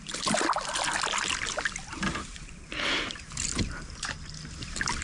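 Irregular splashing and sloshing of water as a hooked sooty grunter is brought in and landed by hand, with a few knocks of handling.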